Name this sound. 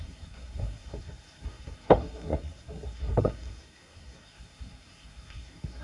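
angle grinder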